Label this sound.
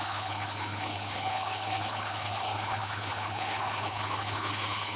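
car polisher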